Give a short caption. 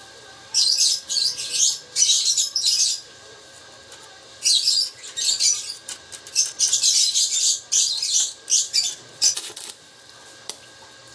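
Stick (arc) welding on a steel wire grid.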